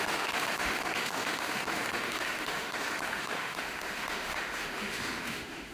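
Audience applauding, with individual sharp claps standing out above the crowd; the applause fades and dies away near the end.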